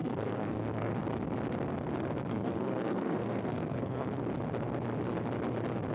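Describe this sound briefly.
Steady wind rush on the microphone mixed with the rumble of a folding kick scooter's small wheels rolling fast downhill over asphalt.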